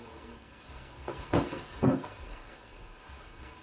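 Two short knocks about half a second apart, about one and a half seconds in, over faint small-room tone.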